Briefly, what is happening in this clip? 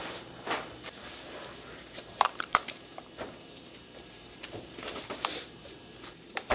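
Gloved hands working bread sandwiches through wet batter and a tray of breadcrumbs: irregular crumbly rustling and wet squelching, with a few sharp knocks, over a low steady hum.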